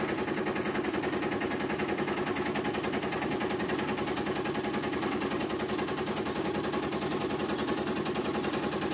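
Diesel engine running nearby with a rapid, even chugging.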